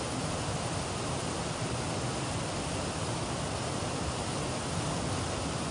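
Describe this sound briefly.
Steady rush of creek water running close by, with no breaks.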